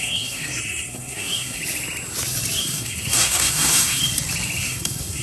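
An insect chirps in short buzzy pulses about once a second, over rustling of plants and soil as cassava roots are dug out by hand; the rustle is loudest between about two and a half and four seconds in.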